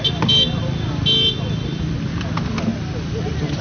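Voices talking in the background over a steady low rumble, with two short high-pitched beeps in the first second and a half.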